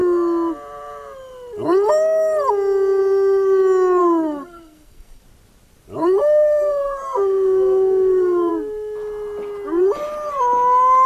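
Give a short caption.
Wolf howls.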